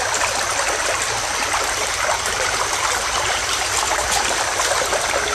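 Rocky mountain stream running steadily, an even babble of water over stones.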